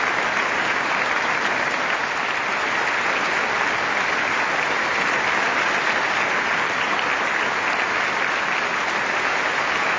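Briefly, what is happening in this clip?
Large audience applauding steadily and continuously in a big hall.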